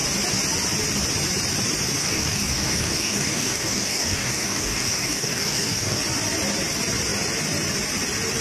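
Steady hiss of water running from a PVC rainwater downpipe into a filter pit, unchanging throughout.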